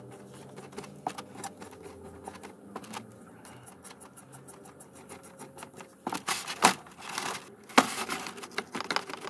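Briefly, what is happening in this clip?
A small brush scrubbing and tapping inside a tarnished metal dish in cleaning solution.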